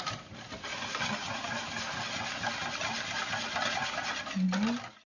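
Wire balloon whisk beating poppy seeds and milk in a stainless steel saucepan: a rapid, even run of metallic scraping and clicking against the pot. It cuts off suddenly near the end.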